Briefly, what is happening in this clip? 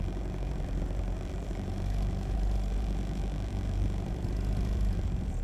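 Small boat's motor running at low cruising speed.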